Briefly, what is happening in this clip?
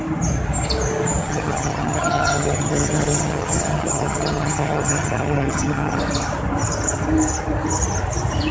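Eurasian tree sparrow nestlings giving rapid, high-pitched begging chirps while an adult feeds them at the nest, over a steady low background hum.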